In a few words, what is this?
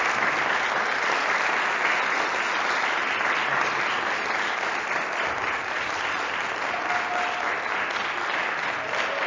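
applause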